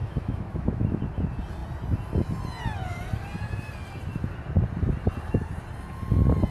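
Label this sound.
wind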